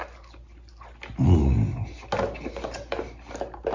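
Eating sounds: a man's low closed-mouth "mmm" with his mouth full about one and a half seconds in, then chewing and small clicks of a fork against a plastic takeout container.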